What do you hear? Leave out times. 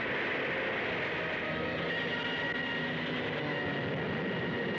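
Loud orchestral film score with long held chords over a dense, noisy roar.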